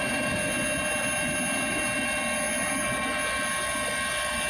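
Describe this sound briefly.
Helicopter cabin noise in level flight: a steady whine of the turbine engine, with several fixed high tones, over a loud, even low rumble from the rotors and airframe.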